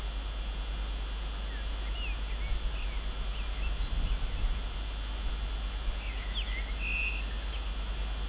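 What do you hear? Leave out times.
Birds chirping in short scattered calls over a steady low rumble.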